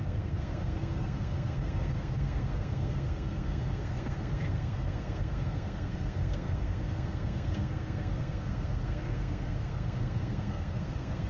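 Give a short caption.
Amtrak California Zephyr passenger car running along the rails, heard from inside the car: a steady low rumble with a few brief knocks scattered through it.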